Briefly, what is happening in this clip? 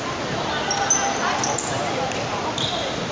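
A basketball bouncing and being dribbled on an indoor court floor, with irregular low thumps throughout, short high sneaker squeaks, and players' voices echoing in the hall.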